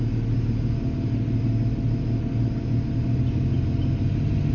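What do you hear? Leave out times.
The 4.0-litre V6 of a 2013 Toyota 4Runner SR5, heard from inside the cab, runs at a steady low rumble at low revs on the trail.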